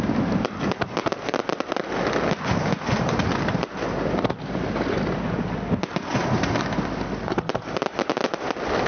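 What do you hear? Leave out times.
Fireworks display.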